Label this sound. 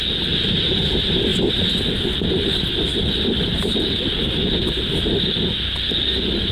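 insects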